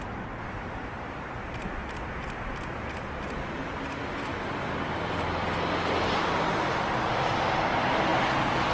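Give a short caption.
Jet airliner engine noise.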